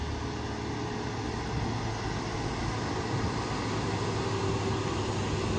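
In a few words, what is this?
truck engine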